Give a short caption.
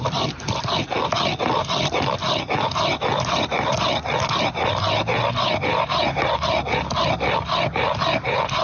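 Shil-pata grinding stone in use: the stone roller is rubbed back and forth over the stone slab in a quick, even rhythm, grinding onion, ginger and garlic to a paste.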